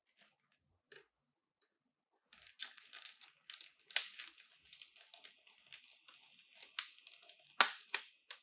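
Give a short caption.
Scissors cutting through a rigid clear plastic blister pack: a series of sharp snips over the crackle and crinkle of the flexing plastic.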